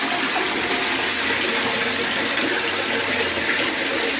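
Bathtub faucet running steadily, its stream pouring into a tub already full of water.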